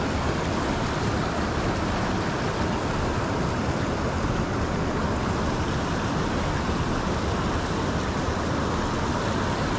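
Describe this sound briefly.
Fast river rapids rushing and splashing right at the microphone, a steady dense noise of moving water.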